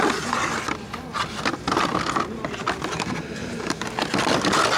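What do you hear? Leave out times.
Cardboard-and-plastic blister cards of Hot Wheels die-cast cars being rummaged through in a display box: irregular clacks, scrapes and crinkles of the packs knocking and sliding against each other.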